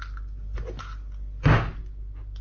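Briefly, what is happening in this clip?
A few light clicks and two sharp knocks.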